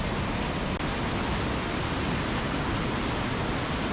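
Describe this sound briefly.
Whitewater rapid rushing over rocks and a pour-over, a loud, steady, unbroken roar of water.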